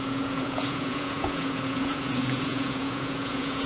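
Motorboat engine running at a steady pace, an even hum over the rush of water and wind. A sharp click comes at the very end.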